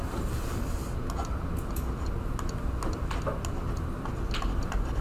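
Light, irregular clicks and taps of a stylus on a tablet screen as a word is handwritten, over a low steady room hum.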